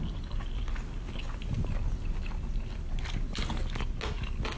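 A person chewing a mouthful of chicken wing, faint and wet, with a few short sharp clicks in the second half.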